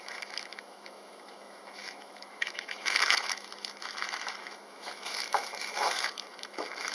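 Clear plastic specimen bags crinkling and rustling as they are handled, in irregular bursts, loudest about two and a half seconds in.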